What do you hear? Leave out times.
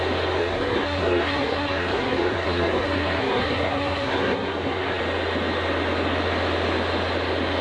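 Borewell rig blowing water out of the bore with compressed air: a loud, steady rush of air and spraying water over the constant low drone of the rig's engine and compressor.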